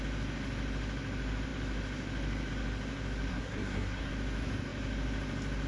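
An engine running steadily in the background, a constant drone that does not change.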